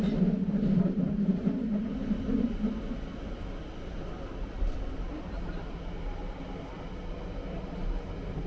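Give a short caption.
Cabin sound of a London Underground Central line 1992 Stock train under way, with the rumble and clatter of the wheels on the track.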